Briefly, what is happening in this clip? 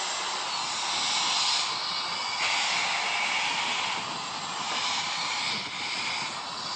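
BR Standard Class 5MT 4-6-0 steam locomotive No. 73050 moving off slowly with its cylinder drain cocks open: loud steam hissing.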